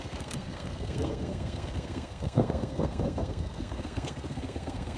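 Motorcycle engine running as the bike rides over a rough dirt track, with a few knocks about halfway through.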